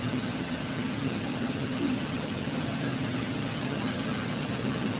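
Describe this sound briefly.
Steady, unchanging machine hum with an even hiss over it, like a running appliance in the room.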